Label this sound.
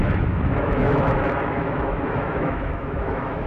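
jet aircraft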